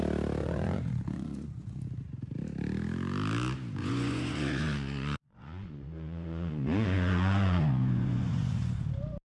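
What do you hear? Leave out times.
Dirt bike engine revving up and down over and over as the rider tries to pop wheelies.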